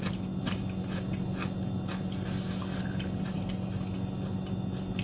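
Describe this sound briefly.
A Pringles potato crisp being bitten and chewed.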